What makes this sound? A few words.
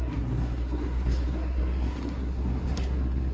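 bus engine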